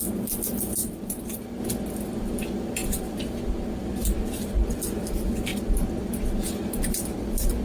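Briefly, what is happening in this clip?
Garlic cloves being broken from the bulb and peeled by hand: irregular dry, papery crackles and small snaps of the skins, over a steady low hum.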